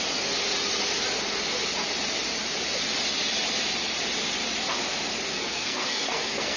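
Fire hose jet spraying water hard onto a wet concrete floor: a steady, even hiss of the stream and its spray.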